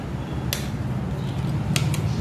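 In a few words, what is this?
watch bracelet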